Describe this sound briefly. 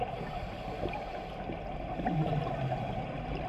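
Scuba diver's exhaled bubbles rushing from the regulator, heard underwater.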